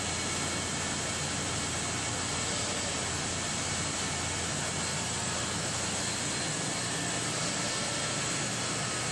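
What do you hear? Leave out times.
Steady, loud running noise of an industrial biomass hot-water boiler plant's machinery, a broad rushing sound with a few faint steady hum tones.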